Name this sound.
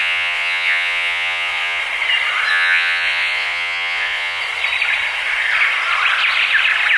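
bird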